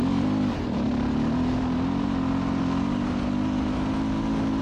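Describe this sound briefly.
Honda XR650L's air-cooled single-cylinder four-stroke engine running as the bike is ridden, its pitch rising and falling with the throttle.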